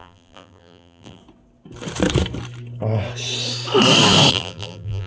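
Homemade cotton candy spinner driven by an electric fan motor, switched on about one and a half seconds in: a steady motor hum under loud rattling and scraping as the plastic-wrapped cup of melted sugar spins inside the cardboard box and its wrap tears away, loudest about three and a half seconds in.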